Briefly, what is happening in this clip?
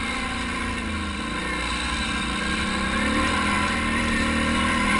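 ATV engine running under changing throttle on a dirt trail.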